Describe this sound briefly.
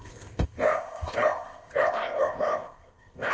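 Dogs barking at a snake.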